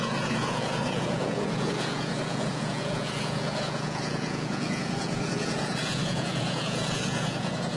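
Engine-driven straw chopper running while rice straw is fed into its hopper: the 6.5 hp engine drones steadily under the rushing noise of the straw being chopped.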